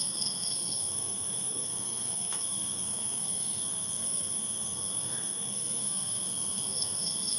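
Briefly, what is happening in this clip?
Night insect chorus: a steady, shrill, high-pitched trill.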